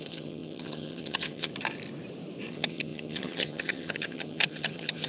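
Instant-coffee paper sachet being shaken, tapped and crinkled into a silicone collapsible cup: irregular light crackles and clicks, busiest about two and a half to four and a half seconds in, over a steady rushing hiss.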